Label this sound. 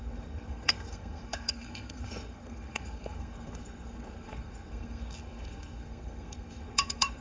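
spoon and plate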